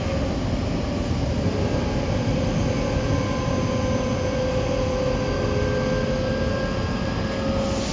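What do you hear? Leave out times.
Tokyo Metro 8000-series subway train running between stations, heard from aboard: a steady rumble of wheels on rail under several steady motor whines.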